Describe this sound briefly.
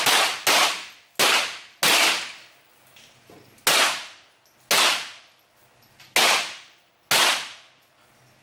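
.22LR semi-automatic target pistols firing from several lanes of the firing line during the slow precision stage: about fifteen sharp reports at irregular intervals, each with a short echoing tail.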